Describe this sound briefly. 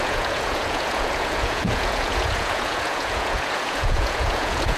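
Shallow stream running over stones, with a few splashes and short knocks as hands turn stones over in the water.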